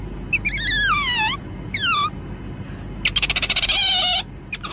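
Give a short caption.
Palm civet (musang) calling: a series of short squealing calls, most of them falling in pitch.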